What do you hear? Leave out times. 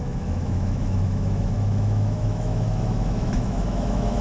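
1970 Toyota FJ40 Land Cruiser's inline-six engine heard from inside the cab: idling steadily.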